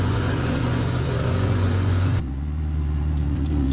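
Ferrari engine idling steadily. About two and a half seconds in, the sound cuts to a lower, duller version of the idle heard from inside the car's cabin, with a few faint clicks.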